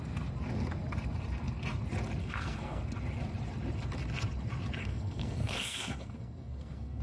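Calf scuffling and being held while green herbal paste is hand-fed into its mouth: rustling, small knocks and handling noise over a low rumble, with one loud hissing burst about five seconds in.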